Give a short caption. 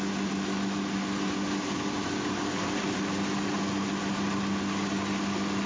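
Kubota combine harvester's diesel engine running steadily while harvesting rice.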